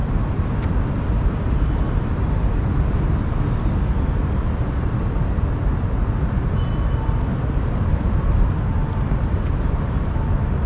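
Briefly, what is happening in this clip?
Steady outdoor city ambience, mostly a low traffic rumble, with a few faint short high tones now and then.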